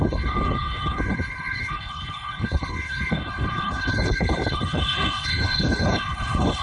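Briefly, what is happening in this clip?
Dutch ambulance's two-tone siren alternating between a high and a low note, the sign of an A1 emergency run under lights and sirens. It grows louder as the ambulance approaches, over a loud low rumbling.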